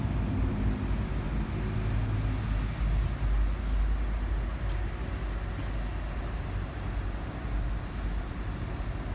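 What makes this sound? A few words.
boat engine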